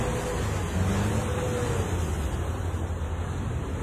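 Jeep Wrangler engine revving up and down as the vehicle spins and slides through wet mud.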